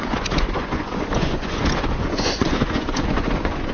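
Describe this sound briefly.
A mountain bike riding down a snowy trail: steady tyre noise through snow, with the bike rattling and knocking over bumps.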